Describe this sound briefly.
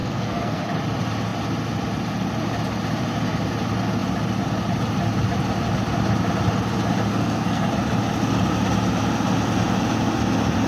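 An 8070 combine harvester running steadily while it cuts and threshes ripe rice, growing louder as it comes closer.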